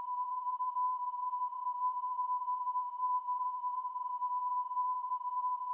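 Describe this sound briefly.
Steady 1 kHz line-up test tone played with colour bars: a single pure, unbroken beep held at one pitch.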